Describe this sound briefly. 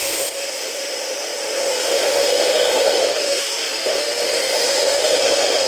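Electric miter saw starting up abruptly and cutting through a thick square timber post, its motor running at one steady pitch with a whine.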